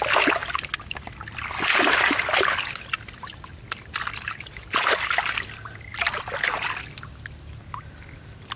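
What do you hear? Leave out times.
Hands scooping and splashing muddy water in shallow water, in irregular bouts with short pauses. The loudest splash.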